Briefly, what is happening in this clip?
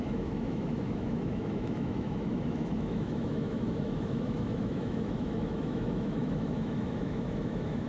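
Steady cabin noise of a Boeing 747-400 in flight, its four GE CF6-80C2 engines and the rushing air heard from inside the cabin as an even, low rush with a faint hum.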